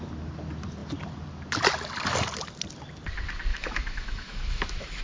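Fishing boat on the water: a steady low hum, with a short rush of water or wind about one and a half seconds in and a few light knocks. A heavier low rumble sets in a little past halfway.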